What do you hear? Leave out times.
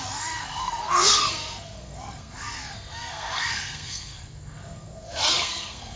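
Five33 Light Switch v2 FPV racing quadcopter, its 2207 2070kv brushless motors on 6S whining, the pitch rising and falling quickly with throttle.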